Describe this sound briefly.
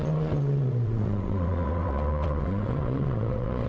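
Turbocharged KA24 four-cylinder engine of a drifting pickup truck heard from inside the cab. The revs hold.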